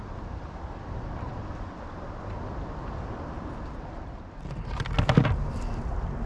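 Steady low outdoor rumble with a quick rattle of knocks and scrapes about four and a half seconds in, handling noise as the camera is swung down toward the ground.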